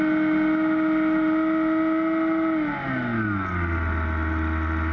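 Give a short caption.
Electric motor and propeller of a Skywalker FPV plane, heard from its onboard camera.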